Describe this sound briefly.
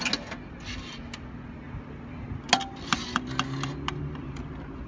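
Coins clinking and dropping into a street parking meter.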